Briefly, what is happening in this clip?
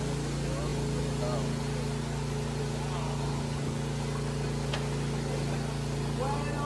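A fire engine's pump engine runs steadily, feeding a fire hose whose water jet hisses against a wet concrete floor.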